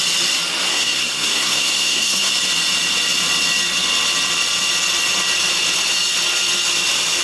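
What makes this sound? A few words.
circular saw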